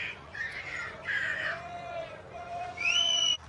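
Spectators at a youth baseball game yelling and cheering after a play, with long, drawn-out shouts and a shrill, high whoop or whistle about three seconds in, the loudest moment, which cuts off suddenly.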